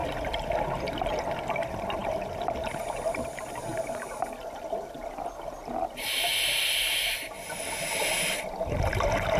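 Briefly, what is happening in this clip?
Scuba breathing through a regulator, heard underwater: short hissing inhalations through the demand valve alternating with longer bubbling exhalations, over a steady hum, with a few sharp clicks.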